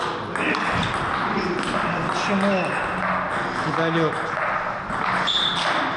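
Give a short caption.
Table tennis play: the plastic ball clicking off rubber-faced paddles and bouncing on the table in rallies, with breaks between points, over indistinct voices.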